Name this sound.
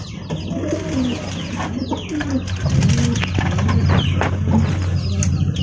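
bird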